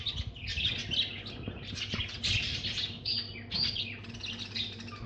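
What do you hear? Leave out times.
A group of pet budgerigars chattering: a continuous stream of quick chirps and warbles.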